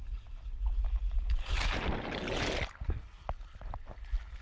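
Motorboat ride: a steady low rumble of engine and wind on the microphone, with a loud rush of noise from about one and a half to three seconds in, followed by a few sharp knocks.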